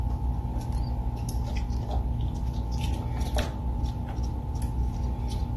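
Scattered light clicks and taps of hand tools and small parts being handled on the outboard, over a steady low hum with a faint steady higher tone.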